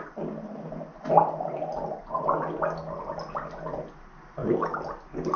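A woman gargling salt water with her head tilted back, as a sore-throat remedy: a long gargle of about three seconds, then a few short ones near the end.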